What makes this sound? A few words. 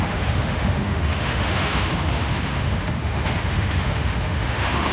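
lake waves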